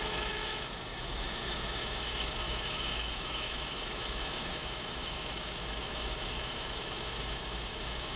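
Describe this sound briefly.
Dental handpiece running at steady speed with a high whine and hiss, its Osstem LAS sinus-lift drill grinding through eggshell to expose the membrane beneath.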